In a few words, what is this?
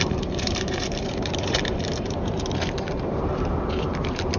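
snack wrapper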